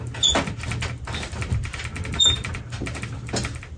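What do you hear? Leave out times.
Scattered clicks, taps and light rattles of plastic and small metal parts: the rear fender of a Ninebot Max electric scooter being put back on and its bolts fitted by hand.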